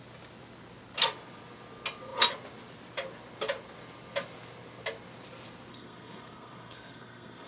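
Sunbeam Radiant Control auto-drop toaster with bread just inserted: a string of irregular sharp metallic clicks, each with a short ring, as its mechanism lowers the bread into the slots, thinning out to a few fainter ticks near the end.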